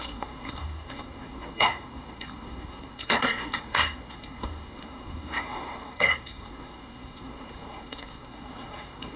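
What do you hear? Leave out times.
Metal spoon clinking and scraping against a ceramic plate as rice and fish stew are scooped up, in several sharp, scattered clinks, with close-up chewing between them.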